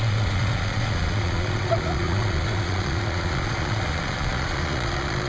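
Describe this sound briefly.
Ford 9000 tractor's turbocharged six-cylinder diesel running hard and steady under load while pulling a weight-transfer sled.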